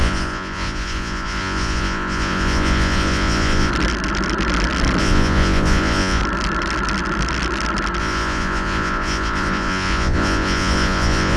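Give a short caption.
Wind rushing over the microphone of a camera on a bicycle speeding downhill, with tyre noise on the wet road.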